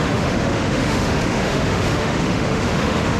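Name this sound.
rushing noise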